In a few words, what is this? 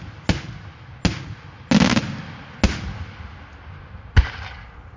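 fireworks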